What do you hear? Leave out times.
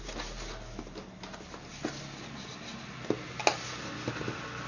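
Hands fitting a speaker voice coil with thin card shims into the magnet gap of a bass speaker: scattered light clicks, taps and paper rustles as the shims and coil former are pressed into place, over a faint steady low hum.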